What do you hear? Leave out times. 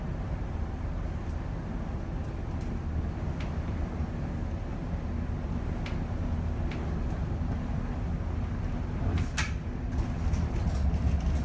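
A 2010 Scania K280 city bus under way, heard from inside the cabin.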